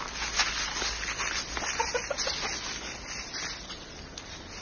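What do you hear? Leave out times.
Domestic chickens clucking in their run.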